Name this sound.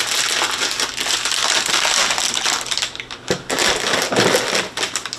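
plastic wrapper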